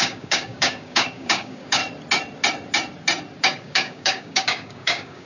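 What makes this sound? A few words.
hammer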